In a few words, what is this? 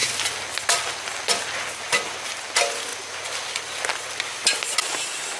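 rooster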